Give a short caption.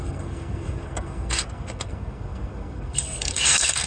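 Cordless impact wrench and loose bolts and sockets under a van's transmission pan.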